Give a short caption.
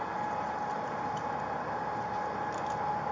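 Steady running of an idling vehicle engine nearby, an even hum with a constant mid-pitched tone through it.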